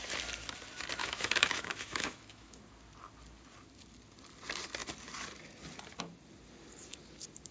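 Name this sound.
handling noise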